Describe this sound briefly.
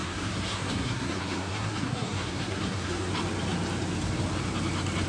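Boxer dogs panting as they play, over a steady low background hum.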